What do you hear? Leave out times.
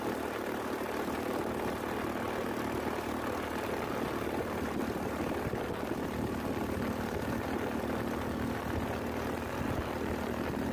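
Honda Vario scooter's single-cylinder engine running steadily under way.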